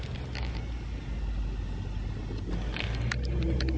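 A steady low rumble, with a few light taps on the glass of a sliding patio door about two and a half seconds in.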